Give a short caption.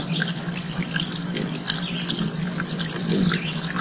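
Small pond waterfall trickling and splattering over a rock: a faint, steady patter of water with many small drips.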